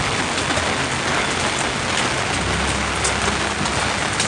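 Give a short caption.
Steady rain falling on a wet paved lane, an even hiss with a few sharper drop ticks now and then.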